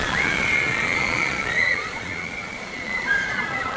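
Intamin tire-propelled launched roller coaster train running along the track, a steady rushing noise with a few drawn-out high whine-like tones over it.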